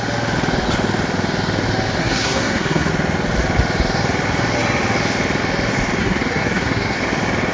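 Briggs & Stratton P4500 inverter generator with its 224 cc engine running steadily, heard from about 20 feet away. It is super quiet, measuring about 57 to 58 dB.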